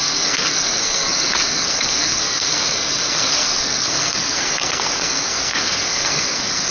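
A steady, high-pitched chorus of insects chirring, with a few light clicks and knocks as a person settles into a folding camp chair.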